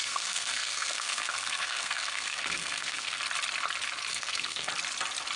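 Onion paste sizzling in hot mustard oil in a wok, a steady crackling hiss, with a spatula stirring and scraping through it.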